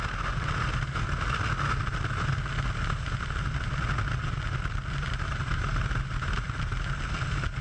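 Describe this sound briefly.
Loud, steady rushing noise of wind and slipstream on a skydiver's helmet-mounted camera, through the aircraft door and into freefall.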